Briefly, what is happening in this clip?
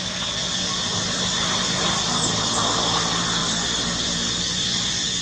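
Steady high-pitched chorus of insects in the trees, holding one even note throughout, over a faint low hum.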